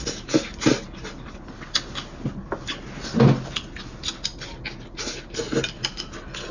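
Tableware at a meal: utensils clicking and tapping against bowls and plates in a scatter of short clicks, with one louder knock nearly three and a half seconds in.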